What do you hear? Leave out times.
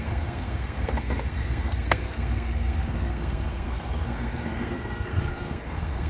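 Nissan D21 pickup's 2.0-litre four-cylinder engine idling steadily, heard from the cab, with a few light clicks of handling.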